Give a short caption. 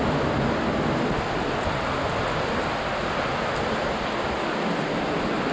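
Heavy tropical rain pouring steadily on foliage, roofs and a road: a dense, even hiss.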